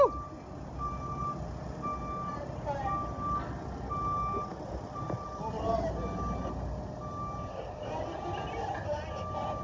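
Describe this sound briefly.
A JLG telehandler's backup alarm beeping steadily at an even pace over its running diesel engine as the machine moves.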